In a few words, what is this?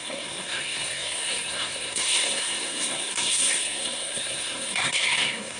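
frying pan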